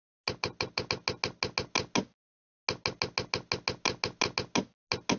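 Quick runs of sharp clicks from a computer input device: about eleven, a short pause, about a dozen more, then two, roughly six a second.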